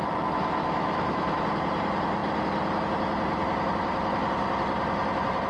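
Jelcz 120M city bus's diesel engine running steadily as the bus drives along a wet road, heard from inside the passenger cabin, with a hiss of tyres on the wet surface.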